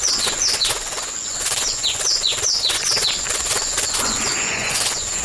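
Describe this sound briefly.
Birds chirping in quick runs of short, falling chirps over a steady high-pitched ring, with scattered light clicks.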